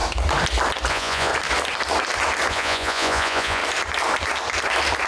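Audience applause, many hands clapping, breaking out all at once and keeping up at an even level.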